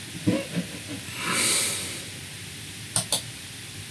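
A quiet pause in speech. About one and a half seconds in there is a soft hiss lasting about half a second, and near the end a few faint short clicks.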